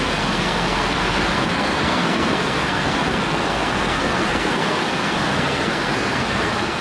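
Steady wash of small surf breaking on a sandy beach, fading out near the end.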